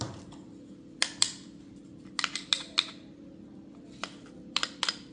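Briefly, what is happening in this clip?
Metal potato masher pressing boiled potatoes in a glass bowl, with irregular clinks and knocks of metal against glass.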